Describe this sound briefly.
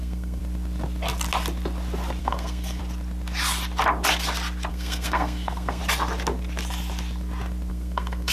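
Pages of a hardcover picture book being opened and turned by hand: a few scattered paper rustles and sweeps over a steady low hum.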